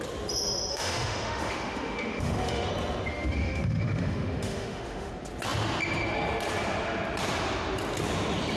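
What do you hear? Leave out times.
Badminton rally.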